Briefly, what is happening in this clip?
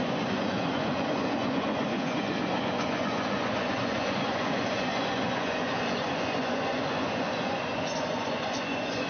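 Double-stack intermodal freight train's container well cars rolling past at speed: a loud, steady rumble and clatter of steel wheels on rail.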